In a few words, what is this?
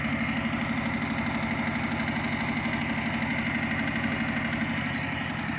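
tractor engine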